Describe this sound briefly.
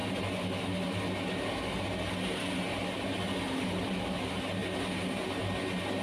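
Cremation furnace's fuel burner and blower running with a steady roar and a low, even hum, with the fire burning in the open chamber.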